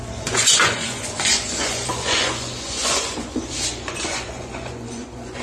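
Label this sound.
handling noise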